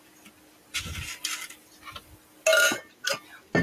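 Someone taking a drink and handling the drink container: a soft low noise about a second in, then a sharp clink near three seconds, a few small ticks, and a knock just before the end.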